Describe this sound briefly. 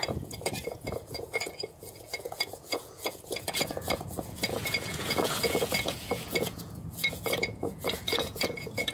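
A metal part being rattled and swirled inside a glass jar of diesel to clean it, clinking rapidly against the glass with a ringing tone.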